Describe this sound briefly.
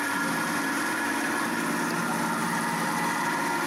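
Fanuc Tape Center Model D CNC vertical milling machine cutting with an end mill.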